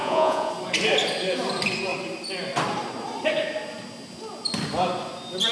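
Basketball bouncing on a hardwood gym floor: a few sharp, irregular knocks that echo around the large hall, with players' voices calling out.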